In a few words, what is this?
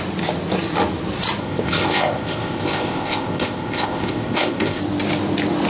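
spatula stirring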